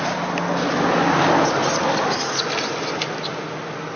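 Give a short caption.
A motor vehicle passing by.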